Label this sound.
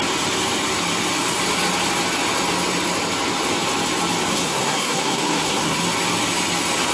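sawmill saw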